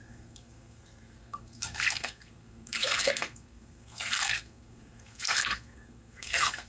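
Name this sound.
water splashing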